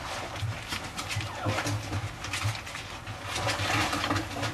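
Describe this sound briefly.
Puppy giving soft low grunts over and over while play-biting a hand, with quick small clicks and rustles of its mouth and paws.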